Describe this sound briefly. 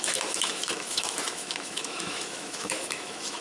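Silicone spatula stirring a thick ketchup glaze in a glass bowl: faint wet stirring with many irregular light clicks.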